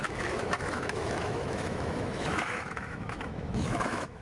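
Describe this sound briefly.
Skateboard on asphalt, its wheels rolling and the board scraping and sliding through primo slide attempts, with knocks of the deck. The sound is cut into short stretches.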